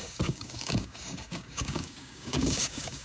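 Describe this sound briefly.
Corrugated cardboard box being opened by hand.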